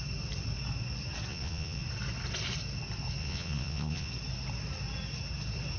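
Insects, crickets or cicadas, trilling steadily as one continuous high tone. Under it is a low rumble, and a short low falling sound comes about four seconds in.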